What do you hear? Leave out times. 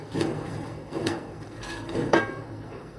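Utensil knocking in a cooking pot as fried beef is stirred.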